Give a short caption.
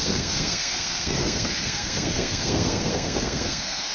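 Fountain jets splashing into a stone basin, a steady hissing rush of water.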